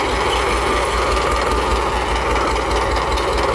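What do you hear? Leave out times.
Władimirec T-25 tractor's two-cylinder air-cooled diesel running steadily with an even low firing pulse, as it moves with the cultivator mounted on the hitch.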